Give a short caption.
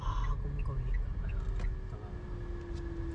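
Low rumble of a car's engine and tyres heard from inside the cabin.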